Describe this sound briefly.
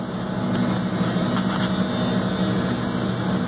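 A truck's engine idling, heard from inside the cab.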